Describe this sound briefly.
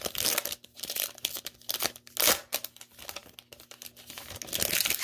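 Foil wrapper of a Panini Chronicles basketball card pack crinkling and tearing as it is ripped open by hand and the cards are pulled out.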